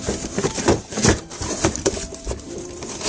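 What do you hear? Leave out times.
Cardboard toy box being handled: a series of knocks and taps on the box.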